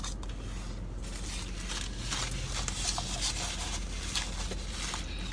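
Plastic spoon scraping and clicking in a plastic cup of melted sundae, with a paper napkin rustling later on, over a steady low hum.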